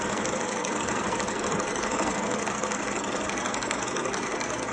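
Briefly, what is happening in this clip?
Bernina sewing machine stitching a straight seam through two layers of cotton fabric.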